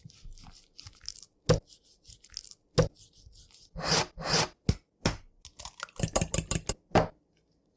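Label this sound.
food preparation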